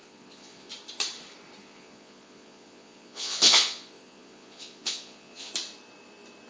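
Dog sniffing at close range: a few short sniffs, with one longer, louder sniff about three seconds in.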